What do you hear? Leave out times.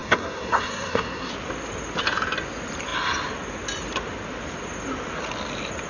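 High, steady insect chirring in the background, with scattered light clicks and knocks and a couple of brief rustles from hands working with cooking utensils and food.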